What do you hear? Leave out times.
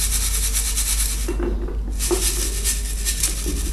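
Hand rubbing ground lovebird feed powder through a metal sieve.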